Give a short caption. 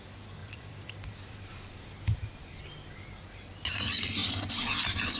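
Steel knife blade stroked across a wet 500-grit Japanese whetstone while being sharpened.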